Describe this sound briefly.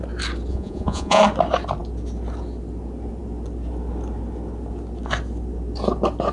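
Scattered short crinkles and rustles of packaging being handled as a small jewelry box is pulled out.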